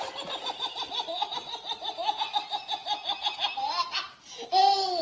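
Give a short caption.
A baby belly-laughing.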